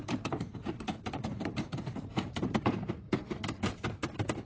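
Rapid, irregular sharp clicking and tapping, many clicks a second.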